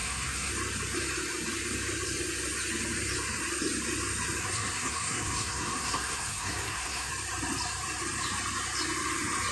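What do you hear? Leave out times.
Seawater streaming and dripping off a freshly hauled-out yacht hull crusted with barnacles, a steady rush of water with fine drips.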